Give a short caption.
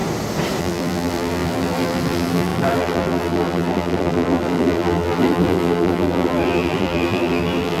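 An R32 New York City subway train pulling into an underground station: steel wheels rumbling on the rails.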